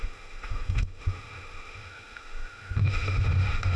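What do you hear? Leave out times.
Steady low rumble and wind buffeting on a helmet-mounted camera's microphone.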